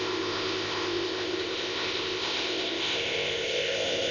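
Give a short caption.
V-8 engine of a modified pulling tractor at high revs under full load, dragging a weight-transfer sled.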